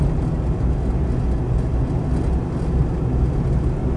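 Cab interior sound of a Land Rover 90 with a V8 engine on a four-barrel carburettor, driving at a steady pace: an even low engine drone mixed with road and transmission noise.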